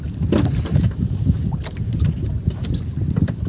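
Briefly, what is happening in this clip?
Outrigger fishing boat under way on open sea: a steady low rumble of wind and water past the hull, with a few light knocks.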